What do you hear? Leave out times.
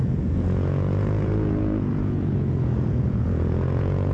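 Racing kart engine at full racing pace, close up from on board. Its pitch climbs repeatedly as it accelerates out of the corners and drops sharply each time the throttle is lifted for the next bend.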